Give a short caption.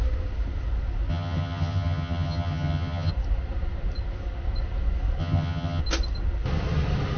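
Steady low rumble of the Sunrise Izumo sleeper train's carriage in motion, broken by a few sharp clicks and knocks from the compartment door and its lock. Short, faint, evenly spaced beeps come as the door's keypad lock is pressed.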